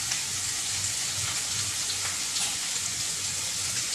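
Chopped onion, green chillies and ginger-garlic paste sizzling in hot oil in a non-stick kadhai: a steady frying hiss with a few faint pops.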